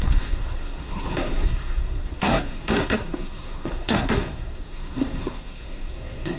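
Metal wire spider strainer clinking and knocking against the kadai as deep-fried chickpeas are lifted out of the hot oil: about half a dozen irregular sharp clinks, the loudest a couple of seconds in, over faint frying.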